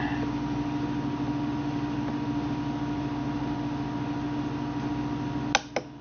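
A steady electrical hum with a few faint steady tones, and a single sharp click near the end.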